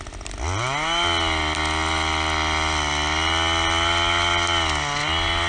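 Gas-powered ice auger revving up about half a second in and running steadily as it bores a hole through lake ice. Its pitch dips briefly once, then it winds down near the end.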